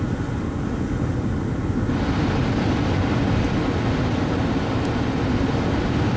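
Steady low rumble of ocean surf breaking, heard from the shore, with wind noise on the microphone.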